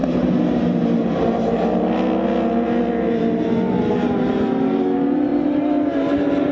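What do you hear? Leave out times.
Several racing sport motorcycles at high revs, their engine notes overlapping and rising and falling as they accelerate, shift and slow for corners. The sound jumps abruptly a few times where the footage cuts between shots.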